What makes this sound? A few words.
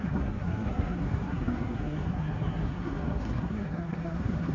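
truck engine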